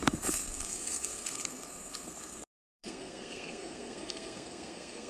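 Outdoor ambience: insects drone steadily at a high pitch over a low hiss, with a single thump about a third of half a second in. The sound drops out completely for a moment near the middle.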